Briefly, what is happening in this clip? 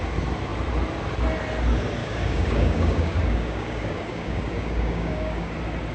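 Steady rushing noise with a low rumble while riding in a moving open car of a Doppelmayr cabriolet lift.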